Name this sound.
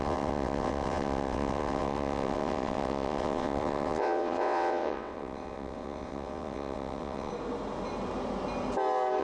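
freight train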